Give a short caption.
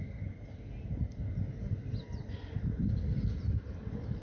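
Wind buffeting the microphone in irregular gusts, surging and easing.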